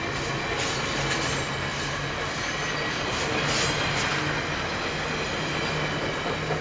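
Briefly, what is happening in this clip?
Stainless steel Budd passenger cars rolling past close by, wheels clicking over rail joints under steady high tones.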